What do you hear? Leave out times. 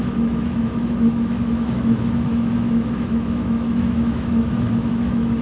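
Treadmill motor and belt running steadily at about 4.2 mph with a constant hum, under the brisk footfalls of a walker on the belt.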